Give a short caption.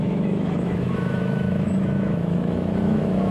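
Steady low drone of a car's engine and road noise, heard from inside the cabin while driving.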